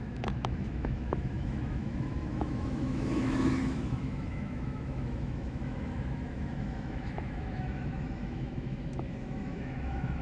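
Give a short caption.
Steady low rumble of engine and road noise heard inside a car's cabin in slow, stop-and-go city traffic.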